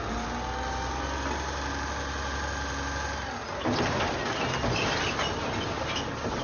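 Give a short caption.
McNeilus front-loader garbage truck with a Curotto Can arm, its engine revving up repeatedly to drive the hydraulics as the arm grabs a dumpster and lifts it toward the hopper.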